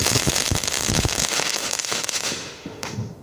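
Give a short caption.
A firework goes off close by in a rapid run of sharp crackling pops and bangs over a hiss.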